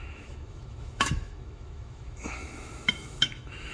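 Light metal clicks and clinks as a flat stainless steel bar and a stainless muffler shell are handled against each other: one sharp click about a second in, then two smaller ones near the end, with a soft breath-like hiss between them.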